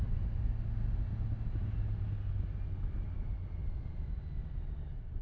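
Kawasaki Ninja 1000SX's inline-four engine running at steady road speed, heard with wind and road noise on a helmet-mounted microphone. The sound falls off over the last couple of seconds as the bike slows.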